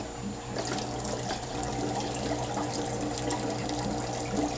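Aquarium water trickling and splashing, most likely from the filter outflow of a piranha tank, growing louder about a second in, over a steady low hum.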